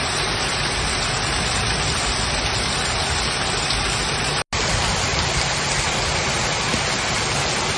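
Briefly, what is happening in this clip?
Heavy rain pouring down: a steady, dense hiss.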